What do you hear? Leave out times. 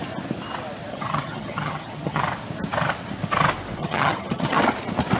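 A horse cantering on a sand show-jumping arena.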